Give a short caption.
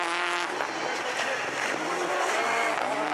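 Several rallycross Supercars racing past, their turbocharged engines revving up and down through gear changes, with some tire squeal.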